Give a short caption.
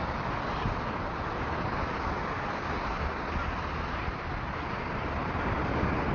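Steady wash of ocean surf mixed with wind buffeting the microphone.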